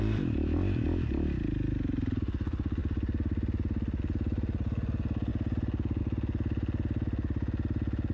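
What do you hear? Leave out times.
ATV engine revving, the throttle opened and eased repeatedly so the pitch rises and falls.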